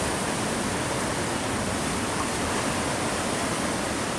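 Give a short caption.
Sea surf breaking over a rocky shore: a steady, loud rush of water.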